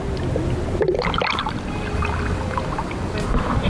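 Water splashing and gurgling around a small fishing boat over a steady low rumble, with a short voice call about a second in and two knocks near the end.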